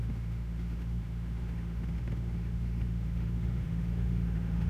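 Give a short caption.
Old, high-hour mini excavator's diesel engine running as the machine tracks toward the camera.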